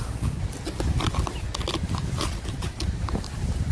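Phone being handled and set down in snow: irregular crunching and clicking of snow and the handset, over a low handling rumble, with one sharper click about three seconds in.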